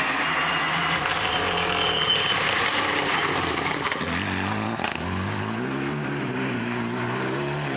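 Renault Mégane rally car's engine at full throttle as it passes close by. The revs dip briefly about three and a half seconds in, then climb again after a gear change and hold high as the car pulls away.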